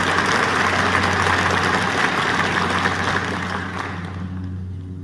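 Audience applauding, a dense crackling clapping that dies away about three and a half seconds in, over a steady low hum.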